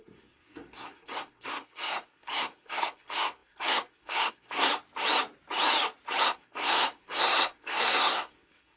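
Cordless drill boring the spout hole into the solid tip of a powder horn, run in short trigger pulses, about two a second. Each burst is longer and louder than the one before, and the drilling stops about eight seconds in.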